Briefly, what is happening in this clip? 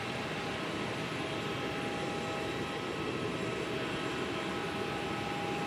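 Jet airliner noise on the apron.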